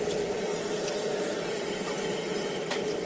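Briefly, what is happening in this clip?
Spatula stirring a thick, bubbling coconut-milk and corn-starch pudding in a pot: wet squishing with scattered scrapes and light taps against the pot, over a steady low hum. The mixture is thickening toward a paste and is kept moving so it does not burn on the bottom.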